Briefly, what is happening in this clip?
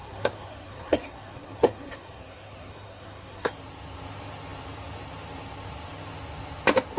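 A utensil stirring a flour-and-margarine roux in a pot.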